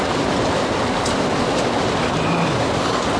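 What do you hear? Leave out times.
Steady rush of flowing water, an even hiss with no rhythm.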